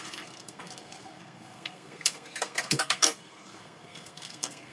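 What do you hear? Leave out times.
Kitchen handling sounds: a steel pot clinking and knocking on the counter and stove.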